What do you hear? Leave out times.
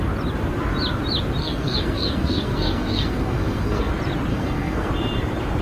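Male baya weaver singing.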